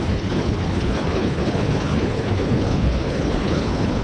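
Steady rush of water pouring through the open gates of a river dam, with all three gates open after rain.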